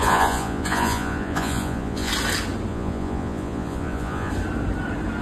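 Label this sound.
scraping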